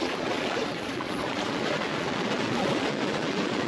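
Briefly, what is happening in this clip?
Small sea waves breaking and washing up over the sand at the water's edge: a steady rush of surf.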